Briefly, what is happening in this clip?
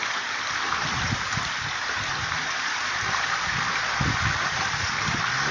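Steady rush of running water.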